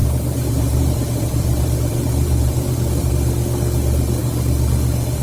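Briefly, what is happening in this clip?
A steady low hum with a slow, even pulse, joined by fainter steady higher tones, like a distant idling machine or electrical hum.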